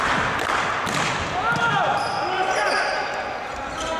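Volleyball rally on an indoor court, fairly faint: three sharp ball thuds about half a second apart in the first second or so, then short squeaks of court shoes on the floor.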